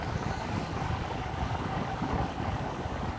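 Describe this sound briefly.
Steady engine and road noise of a vehicle driving along a highway, with low wind rumble on the microphone.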